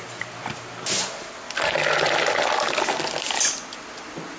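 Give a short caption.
Kitchen work sounds.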